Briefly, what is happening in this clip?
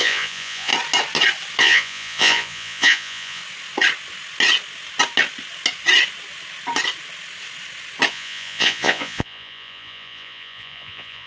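Metal slotted spatula stirring and scraping vegetable fried rice in a pan, over a steady frying sizzle.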